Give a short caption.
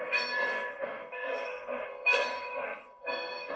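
O gauge model steam locomotive's onboard sound system running.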